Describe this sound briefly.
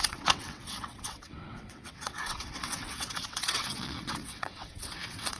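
Folded origami paper rustling and crinkling faintly as fingers open a paper pocket and work a flap into it.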